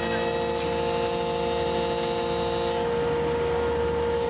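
Steady drone of a fishing boat's deck machinery running, with a strong steady hum and a higher whine that stops about three seconds in; a faint click or two.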